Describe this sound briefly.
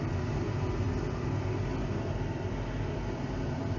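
Glassware clinking: a glass flask knocks a few times against a glass jar as blue nitric acid solution is poured into it, over a steady low rumble of lab equipment running.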